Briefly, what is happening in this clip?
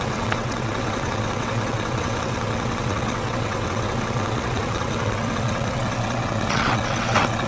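Distant diesel locomotives of an approaching passenger train, a steady low engine drone with an even pulse.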